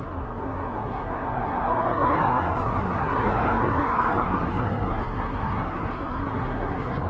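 Road traffic passing close by, the noise of a vehicle swelling and easing over a couple of seconds, then a steady traffic hum.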